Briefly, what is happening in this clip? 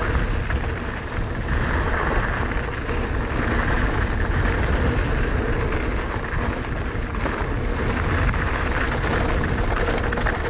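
Wind rushing over the microphone and knobby tyres rolling fast over a dirt trail on a 2019 Giant Trance E+ 2 electric mountain bike descending, with the bike clattering over bumps.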